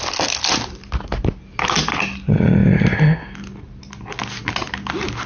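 Clear plastic shrink-wrap on a speed-controller box crinkling as a hand handles it and picks at it to open it, in short irregular crackles with a denser stretch in the middle.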